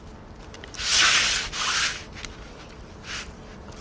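A hand rubbing olive oil over a metal baking sheet: two rubbing strokes about a second in, then a fainter short one near the end.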